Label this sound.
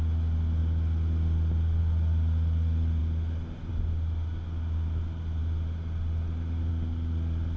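airplane engine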